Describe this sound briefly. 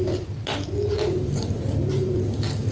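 A person eating a crunchy snack close to the microphone: quiet chewing with a few sharp clicks and crunches.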